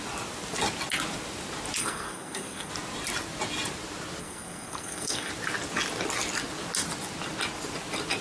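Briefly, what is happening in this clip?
Close-miked chewing of a crunchy breadcrumb-coated fried chicken cutlet, with scattered crisp crackles and mouth sounds.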